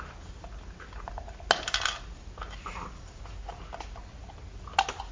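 Hard plastic toy pieces clicking and knocking as the hollow Mrs. Potato Head body is handled and its back storage door is pried open, with a sharper click about one and a half seconds in and another near the end.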